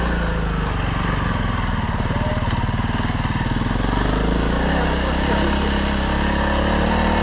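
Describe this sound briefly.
Honda CRF dual-sport motorcycle engine running under way, its pitch rising and falling with the throttle over a steady rushing noise.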